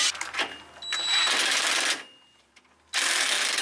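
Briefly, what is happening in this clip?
Cordless impact driver hammering bolts into a steel step frame.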